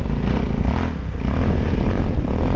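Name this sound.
dirt bike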